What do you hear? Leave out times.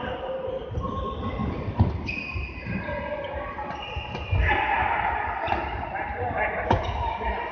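Badminton rackets striking shuttlecocks in sharp ticks, with players' footsteps thudding on the court, over a background babble of voices in a large indoor sports hall.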